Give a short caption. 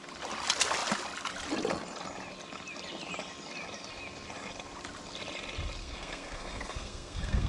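Water splashing as a hooked fish thrashes at the surface beside a kayak, with a few sharp splashes and knocks, and gusts of wind rumbling on the microphone.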